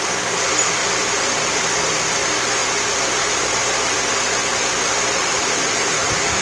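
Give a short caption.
Steady hiss, broken by two short clicks from a bearing puller being handled against a ceiling fan's cover plate while its bearing is being removed.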